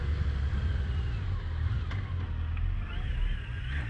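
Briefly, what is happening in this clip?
Motorcycle engine running while riding, with a steady low engine note.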